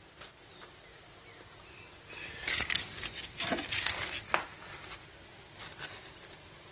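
Handling noise: a hand-forged knife in a leather sheath being put away and set down on a granite countertop among small iron items, giving a short cluster of scrapes and light clicks a few seconds in and a few soft ticks later.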